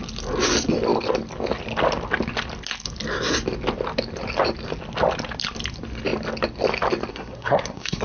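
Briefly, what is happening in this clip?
Close-miked eating of black-bean instant noodles: sticky noodles worked with chopsticks.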